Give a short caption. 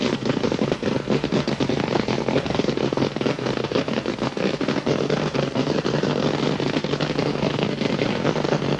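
Dragster engine idling loud and rough with a dense, rapid crackle.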